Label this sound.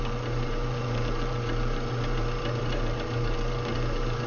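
milling machine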